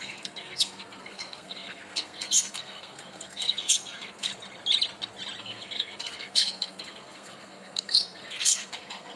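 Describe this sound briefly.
A group of caged budgerigars chirping and squawking, with many short calls coming in quick irregular clusters, several birds at once.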